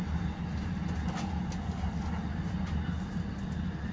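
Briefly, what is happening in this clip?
Steady low rumble of a moving double-decker train car heard from inside the passenger cabin, with a few sharp clicks.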